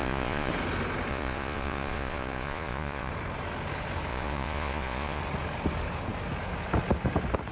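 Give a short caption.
Diesel engine of a Mack concrete mixer truck running close by, a steady drone with road noise.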